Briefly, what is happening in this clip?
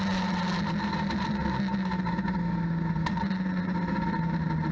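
A Mitjet race car's engine, heard from inside the cockpit, running hard under load.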